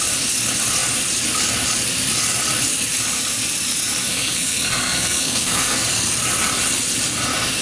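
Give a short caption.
Sandpaper pressed against a wooden spindle spinning on a wood lathe: a steady hiss of abrasive on wood over the hum of the running lathe.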